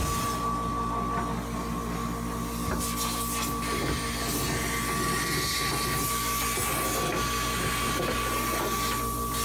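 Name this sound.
machine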